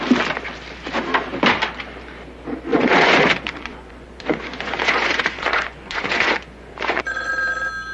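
Papers rustling and shuffling as stacks of documents are handled in a suitcase, in short irregular bursts. About six and a half seconds in, a telephone bell starts ringing.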